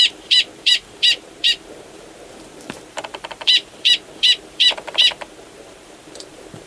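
Gunnison's prairie dog male giving its mating call, which sounds the same as an alarm call: two bouts of five sharp, high-pitched barks, about three a second, with fainter, lower chirps between and under the second bout.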